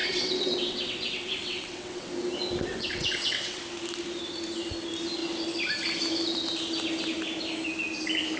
Parco del Roccolo, Parabiago, il Roccolo
il roccolo (giugno 2003)